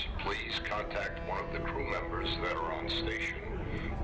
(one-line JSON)
{"title": "Upper Bay - Safety Announcement, Staten Island Ferry", "date": "2018-06-03 10:33:00", "description": "Staten Island Ferry safety announcement.", "latitude": "40.70", "longitude": "-74.02", "timezone": "America/New_York"}